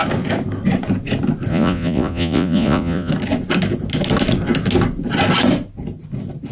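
Metal clicking and rattling as a slide-hammer bearing puller is screwed into the tapped thread of a Mińsk 125 generator rotor, with one sharper clack about five and a half seconds in.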